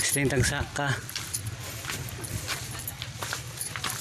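A man speaks a few words in the first second. Then come faint scattered clicks and rustles over a low, steady hum.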